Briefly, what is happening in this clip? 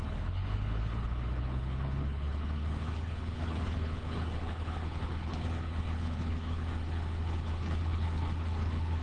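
Cessna 150D's Continental O-200 four-cylinder engine and propeller heard from inside the cabin.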